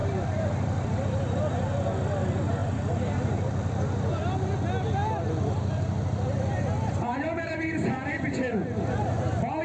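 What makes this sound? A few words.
tractor engine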